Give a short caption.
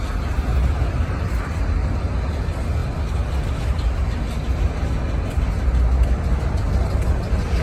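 Slow freight train passing: a steady rumble of autorack cars rolling on the rails.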